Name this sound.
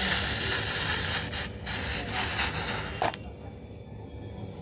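balloon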